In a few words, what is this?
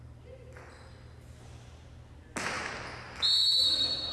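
jai alai ball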